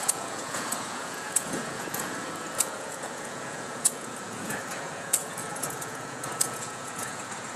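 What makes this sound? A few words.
footsteps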